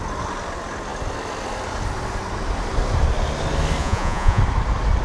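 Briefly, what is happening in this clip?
Tram running along its track.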